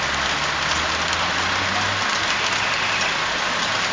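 Steady outdoor background noise: an even hiss like light rain over a low engine-like hum, which weakens a little over two seconds in.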